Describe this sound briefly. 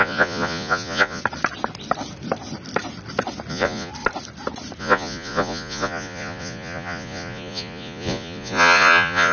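Stone roller crushing green cardamom pods on a wet stone grinding slab.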